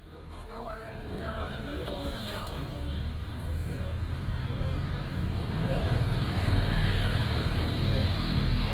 慈隆宮, Hsiao Liouciou Island - in front of the temple
In the square, in front of the temple